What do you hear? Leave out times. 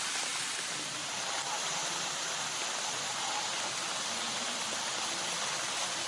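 Heavy rain falling steadily, a dense continuous hiss.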